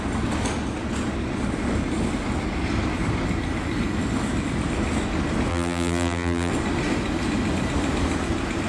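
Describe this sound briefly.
Class 37 diesel locomotive's English Electric V12 engine running steadily as the locomotive approaches and draws past.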